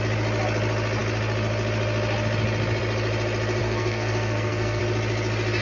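A wooden boat's engine running steadily, a constant low hum that holds the same pitch and level throughout.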